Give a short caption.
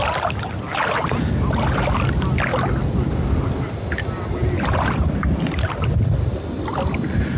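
A person wading through shallow lagoon water.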